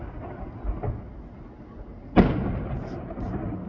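Fireworks going off: a couple of soft pops about a second in, then a loud bang about halfway through with a rumbling echo that fades away.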